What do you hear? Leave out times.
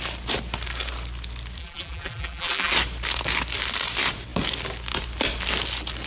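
Hands squeezing and kneading foam-bead slime (floam), the packed foam beads giving off crunchy crackling and popping in irregular clusters of sharp clicks.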